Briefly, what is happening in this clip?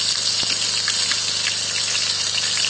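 A low steady hum.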